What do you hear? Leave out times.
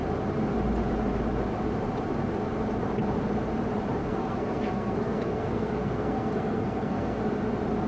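Car running, heard from inside the cabin as a steady hum.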